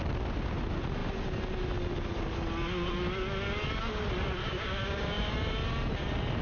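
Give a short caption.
Shifter go-kart's two-stroke engine at racing speed, its pitch climbing in four spells of hard acceleration, one of them in several quick steps as it shifts up through the gears. A steady rushing noise runs underneath.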